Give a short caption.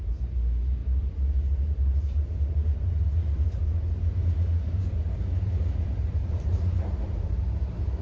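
Interior of an MTR Kwun Tong Line CNR Changchun electric multiple unit running between stations.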